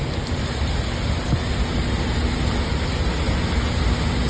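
Steady rain, an even hiss with a low rumble beneath it, and one sharp tick about one and a half seconds in.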